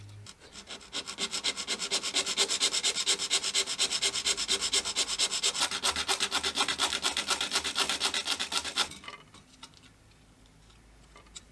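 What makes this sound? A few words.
hand tool work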